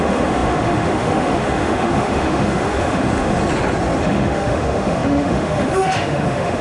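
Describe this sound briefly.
Passenger train running through a rail yard, heard from on board.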